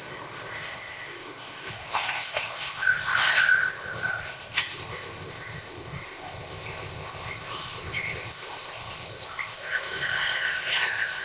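Insects chirping in the grass: a steady, high-pitched, rapidly pulsing trill with a fainter, even higher band above it, and a few faint taps and rustles.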